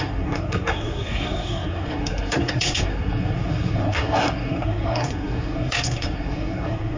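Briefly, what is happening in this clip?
Irregular clicks and knocks of XLR cable connectors being handled and plugged into the jacks of a Yamaha MG10XUF mixer.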